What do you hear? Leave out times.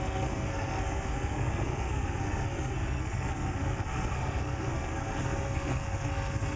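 Metra diesel locomotive running steadily, a constant engine drone with a held mid-pitched hum, as the train stands at the platform.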